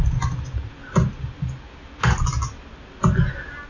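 Computer keyboard being typed on: a few separate keystroke clicks, the sharpest spaced about a second apart, with softer taps between.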